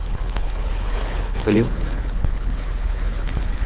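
Steady hiss and hum scattered with crackling clicks, the worn soundtrack of an old film, under a man's short line of dialogue.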